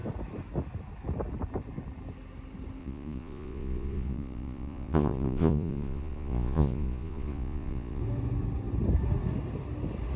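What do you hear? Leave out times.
Heavy machinery running with a steady low rumble.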